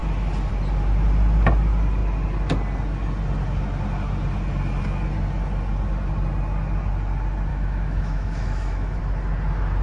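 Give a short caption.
Supercharged 5.4-litre V8 of a 2000 Ford F-150 SVT Lightning idling steadily.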